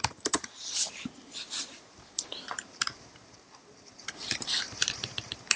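Computer keyboard keystrokes typing a terminal command: a quick run of key clicks, then scattered single clicks, a pause of about a second, and another run of keystrokes near the end.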